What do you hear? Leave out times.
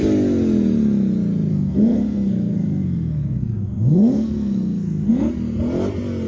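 Lexus GS F's 5.0-litre V8 being revved over and over in quick blips. Each blip is a sharp rise in pitch and a slower fall back toward idle.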